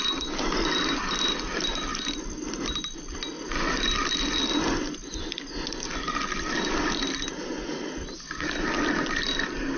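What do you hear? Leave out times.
Shimano Sienna 4000 spinning reel being cranked.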